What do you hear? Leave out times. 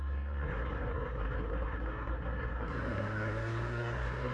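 Sprint car engines running hard on track, their pitch wavering up and down, in several clips cut together.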